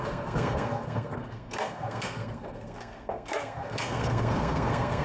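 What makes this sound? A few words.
pull starter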